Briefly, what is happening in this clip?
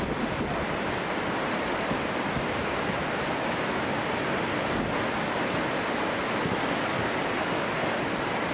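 Flash flood of water, mud and woody debris rushing down a dry wash.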